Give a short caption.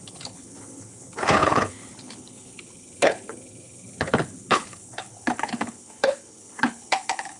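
Plastic clicks, knocks and clatter as an Unger Grabber Plus reacher's claw grips toy plastic garbage bins and they are tipped and knocked against a plastic waste basket, in irregular bursts over a steady high hiss.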